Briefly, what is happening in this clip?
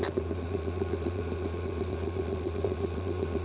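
Hard disk drive with a physically damaged disk assembly, running with a steady hum and whine and rapid, irregular ticking.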